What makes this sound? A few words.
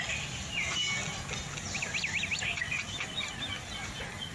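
birds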